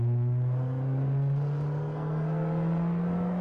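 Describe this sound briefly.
Car engine heard from on board over wet-road tyre hiss.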